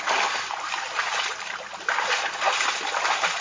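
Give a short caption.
Mud and water splashing and trickling as young African elephant calves roll and wallow in a muddy waterhole, with many short wet slaps and a couple of louder splashes.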